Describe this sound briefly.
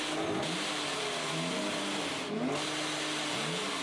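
Supercharged 2017 Jeep Wrangler's 3.6-litre V6, fitted with a Ripp supercharger, being revved several times in a row, its pitch rising and falling with each blip.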